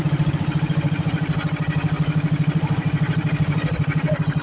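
Small engine running steadily at a constant speed, with a rapid, even pulse.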